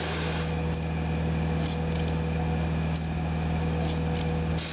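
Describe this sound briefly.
Irisbus Cristalis trolleybus standing under the overhead wires as its trolley poles go up: a steady low hum of the bus.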